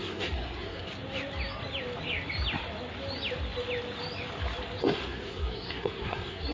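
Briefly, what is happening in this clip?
Ducks quacking.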